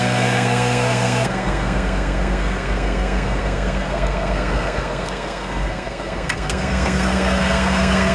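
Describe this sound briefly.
Backpack leaf blowers and a tractor engine running together.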